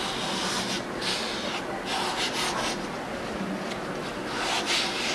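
Chalk writing and drawing on a blackboard: a run of short, scratchy strokes.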